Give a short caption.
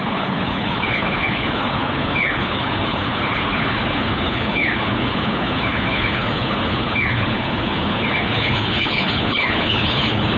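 Steady rushing jet noise from a Boeing 787 airliner flying low overhead.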